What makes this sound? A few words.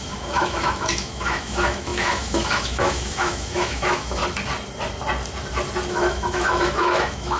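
stirring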